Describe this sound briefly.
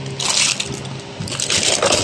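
Cardboard box being opened and a new air filter in clear plastic wrap handled: irregular crinkling and rustling of plastic film and cardboard, in several bursts.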